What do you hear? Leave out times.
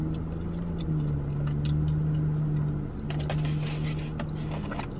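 A woman humming a long, low closed-mouth "mmm" while chewing a chicken sandwich.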